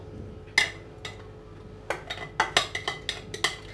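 Spoon knocking and clinking against a bowl as quiche filling is scraped out: a sharp knock just under a second in, then a quick irregular run of taps in the second half.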